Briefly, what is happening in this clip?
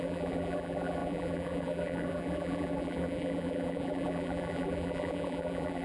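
Two-tone emergency sirens alternating between a high and a low note, over loud engine and road noise of a fire engine driving through a road tunnel.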